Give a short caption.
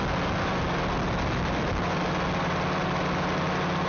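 Flexify drone's electric motors and propellers humming steadily from on board, the tones wavering slightly in pitch as it hovers and descends close to the ground.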